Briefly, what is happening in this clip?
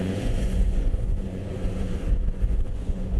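Combine harvester's diesel engine running steadily under load while it cuts and threshes standing rice, a constant low drone with an even hum.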